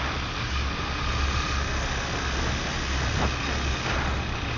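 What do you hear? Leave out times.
Steady wind rumble buffeting the microphone of a camera riding on a moving motorbike, over the motorbike's engine drone.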